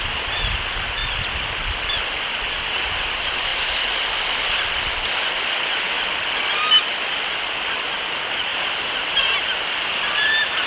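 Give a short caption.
Bald eagle calling.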